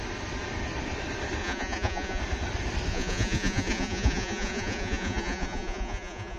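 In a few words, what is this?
train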